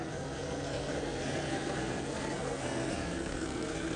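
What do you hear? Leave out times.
Mahindra Novo 605 DI-i tractor engine running steadily under load while pulling a 7-foot Landforce rotavator, its blades churning the soil.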